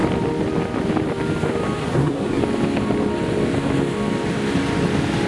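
Rough sea surging and breaking on a rocky shore, with wind buffeting the microphone.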